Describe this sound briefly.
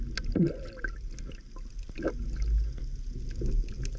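Underwater sound from a camera carried by a swimming diver: muffled, churning water movement with a steady low rumble, broken by irregular sharp knocks and clicks.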